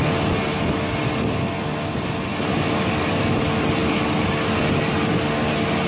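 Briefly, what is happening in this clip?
A boat's outboard motor running steadily at speed while towing a tube rider, with a constant engine hum over a rushing wash of wind and water.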